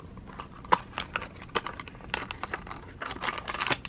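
A small paperboard box being opened by hand: scattered taps and scrapes of the cardboard, a sharp click about a second in, then a denser crinkling rustle of packaging about three seconds in as the item comes out.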